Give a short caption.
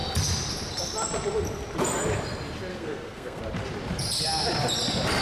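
Basketball being dribbled and bouncing on a hardwood gym floor, with repeated sneaker squeaks and players' voices calling out. Everything echoes in a large gymnasium.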